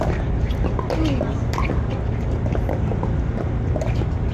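Scattered sharp pops of pickleball paddles striking balls, irregularly spaced, over faint voices and a steady low rumble.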